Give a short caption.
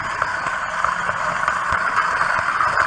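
H0-scale Märklin model train running along the track: a steady running noise of motor and wheels, with light clicks scattered through it.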